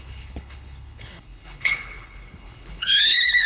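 About two and a half seconds in, a horse breaks into a loud, long whinny that wavers in pitch. It is a penned horse calling out, restless and agitated after another horse has been led away.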